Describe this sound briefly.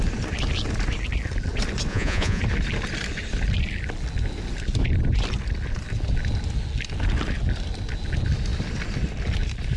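A Rocky Mountain electric mountain bike ridden downhill on a rough dirt trail: tyres rolling over dirt and roots under a steady rumble of wind buffeting the microphone, with frequent rattles and knocks from the bike over bumps.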